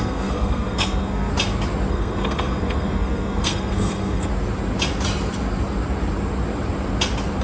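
Scattered light clicks and taps of small hand tools working on a cassette deck during repair, over a steady low hum.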